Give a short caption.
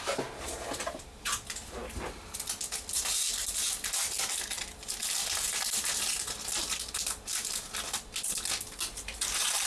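Foil wrapper of a Magic: The Gathering collector booster pack crinkling and tearing as it is opened, with the cards inside rustling. The crinkling comes in irregular bursts.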